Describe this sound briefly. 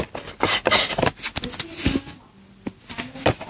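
A cardboard Funko Pop box with a clear plastic window handled and turned over by hand: a run of taps, clicks and rustles of cardboard and plastic.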